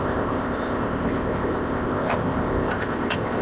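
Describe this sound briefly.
A steel spoon scraping and clinking inside a stainless-steel mixer-grinder jar, scooping thick chutney out into a glass bowl.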